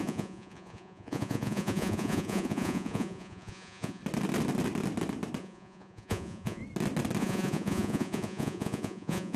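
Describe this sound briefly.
Fireworks display: aerial shells bursting in rapid succession.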